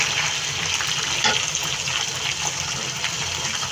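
Julienned carrots tipped from a basin into the hot oil of a cast-iron kazan of fried meat and onions, sizzling and crackling steadily. A single sharp knock about one and a half seconds in.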